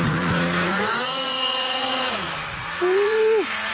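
Snowmobile engine running, revving up about a second in, holding briefly, then dropping back. A short, loud higher-pitched blip follows about three seconds in.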